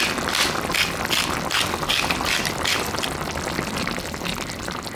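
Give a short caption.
Tomato sauce simmering in a pan, a steady bubbling hiss, broken by two sharp knocks of the spatula on the pan and later a run of quick taps as the sauce is stirred. Before the simmering starts, a few light clicks of a spoon in a jar.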